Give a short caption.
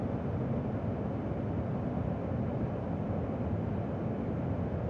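Steady cabin noise inside a KC-135 Stratotanker in flight: the even rush of its CFM F108 turbofans and the airflow over the airframe, with a faint high whine.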